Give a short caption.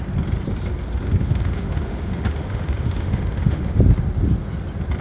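Wind rumbling on the microphone of a moving bicycle, with scattered knocks and rattles from the bike as it rolls over the road.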